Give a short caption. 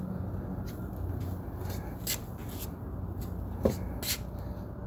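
Rubbing and handling noise on a handheld phone's microphone.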